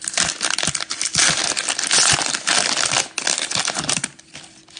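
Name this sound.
cellophane wrapper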